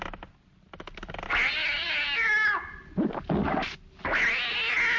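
Cat yowling loudly in two long cries, the first bending down in pitch at its end, as a rocking chair's runner comes down on it.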